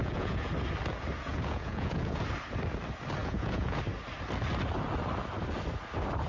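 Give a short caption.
Strong wind buffeting the microphone in loud, uneven gusts, over the running of a diesel cog railway locomotive as it pushes a passenger coach up the grade.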